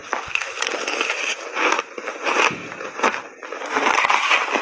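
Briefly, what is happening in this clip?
Crunchy shaved ice coated in milk powder being chewed in big bites: a dense, irregular run of crunches and crackles.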